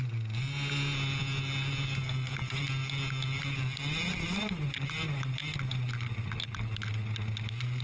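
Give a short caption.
Radio-controlled buggy's motor running at a steady pitch as the car drives over grass.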